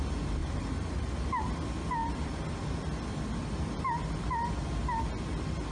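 A tawny owl giving about six short, squeaky calls that each dip in pitch, the first coming about a second in and the rest singly or in pairs, over a low steady background rumble.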